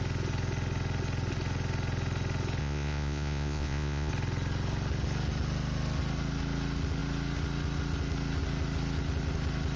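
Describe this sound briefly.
Makita G 3500R generator's four-stroke engine running unevenly, which the owner believes needs a carburettor adjustment.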